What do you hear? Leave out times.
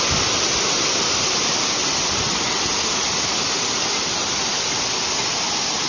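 Artificial waterfall pouring in a sheet over a stone wall into a rocky pool: a steady rushing of falling water that slowly gets a little quieter.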